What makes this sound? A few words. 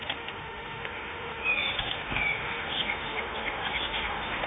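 bird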